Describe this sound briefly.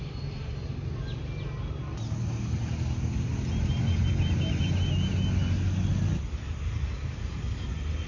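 Diesel train engine running with a steady low rumble and hum.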